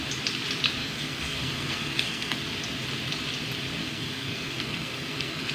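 Chopped food frying in shallow oil in a steel wok: a steady sizzle with scattered small pops and crackles.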